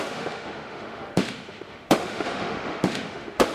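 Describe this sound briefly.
Dominator DB5801 Extreme Caution, a 63-shot 500-gram consumer aerial fireworks cake, firing its shots.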